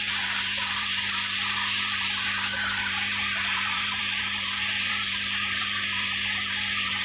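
Hot air gun blowing with a steady hiss and a low electrical hum, reflowing solder paste under an IC on a Bluetooth MP3 panel board to seat it. The airflow cuts off near the end.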